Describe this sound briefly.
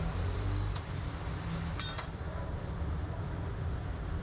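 Cleaver chopping cooked meat on a thick wooden chopping block.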